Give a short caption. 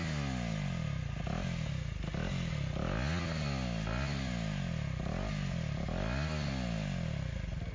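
KTM Duke's single-cylinder engine running and revved in several short throttle blips, each rev climbing and dropping quickly, between idle spells.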